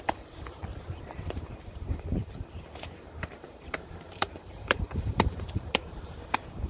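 Footsteps of people climbing stone steps: irregular scuffs and taps, roughly one or two a second, over low bumping.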